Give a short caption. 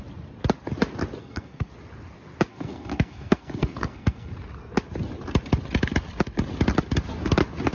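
Aerial fireworks shells bursting in rapid, overlapping bangs and crackles.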